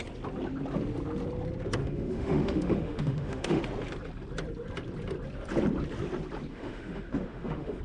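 Wind buffeting the microphone over water noise around a small boat, with scattered light clicks and knocks.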